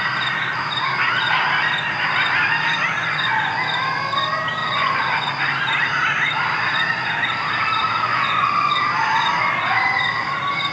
McKinney Falls State Park, TX, USA - Midnight Coyotes
Recorded with a pair of DPA 4060s and a Marantz PMD661